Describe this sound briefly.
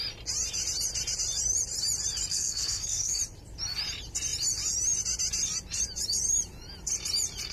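Bird-trapping lure call played from a speaker: a dense, unbroken chatter of high-pitched chirps and trills, used to draw sunbirds down to glue sticks.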